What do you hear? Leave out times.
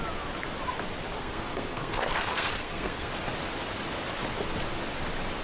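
A hooked bass splashing at the surface beside a kayak as it is played in.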